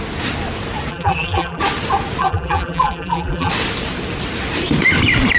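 Turkey calling: a run of about eight short, evenly spaced notes, roughly three a second. About five seconds in comes a louder, mixed burst of sound.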